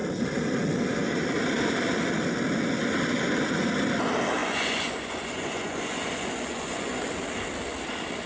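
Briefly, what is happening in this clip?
Oxy-acetylene welding torch burning with a steady hiss as its flame melts a puddle in thin sheet metal.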